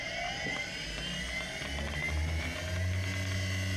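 Kunming KXM10 cutter grinder's small three-phase motor, run from a Yaskawa VS mini drive, spinning up on a soft-start ramp: a whine rising in pitch for the first two to three seconds, then settling into a smooth, steady run at around 5,000 RPM.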